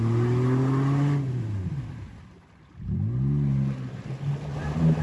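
Off-road vehicle's engine revving hard under load, easing off about two seconds in, then revving up sharply again as the driver tries to power through.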